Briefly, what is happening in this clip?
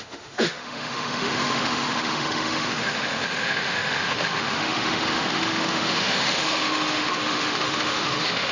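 A few sharp knocks and clicks.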